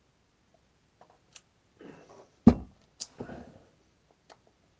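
Heavy glass beer mug set down on a table with one sharp clunk about two and a half seconds in, between the mouth and breath sounds of drinking.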